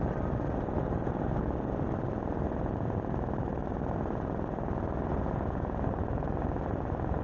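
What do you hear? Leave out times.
Light helicopter in flight, heard from a microphone mounted outside the cabin: steady engine and rotor noise mixed with wind rushing over the microphone.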